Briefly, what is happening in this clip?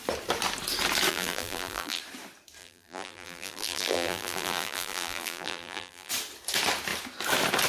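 Paper wrapping and plastic packaging crinkling and rustling as items are handled and pulled out of a cardboard box, in irregular stretches with short pauses between them.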